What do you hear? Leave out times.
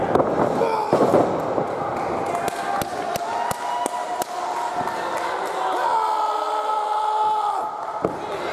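Wrestlers' bodies slamming onto the wrestling ring mat several times, over almost constant shouting from the crowd and wrestlers.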